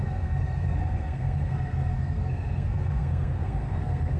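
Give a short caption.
Dubai Metro train running between stations, heard from inside the passenger car: a steady low rumble with a constant faint whine over it.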